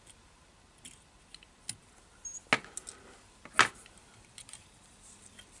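Small scissors clicking and snipping as the excess marabou is trimmed off a fly on the hook: a few faint scattered clicks, with two louder sharp clicks about two and a half and three and a half seconds in.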